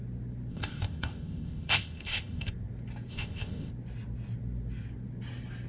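Light clicks and taps as a wooden meatball skewer is lifted out of a foam oden cup, with one sharper click about two seconds in and a short rustle near the end, over a low steady hum.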